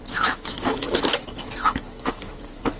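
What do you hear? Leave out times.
Close-up biting and crunching of frozen ice glazed with passion fruit pulp.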